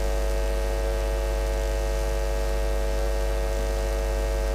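Steady electrical hum with many even overtones and a faint hiss, unchanging throughout.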